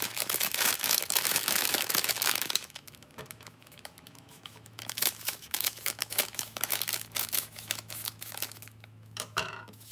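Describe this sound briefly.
Plastic bag of chilled yakisoba noodles crinkling as it is handled and squeezed, in several bouts separated by short quiet gaps.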